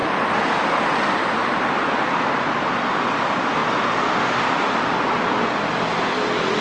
Shaftesbury Square, Belfast, UK - Shaftesbury Square-Exit Strategies Summer 2021
Recording of a major vehicle junction, traffic has significantly increased now that many establishments have reopened. Meaning, that there are many more vehicles back on the road. There are instances where you hear slight chatter from passing pedestrians.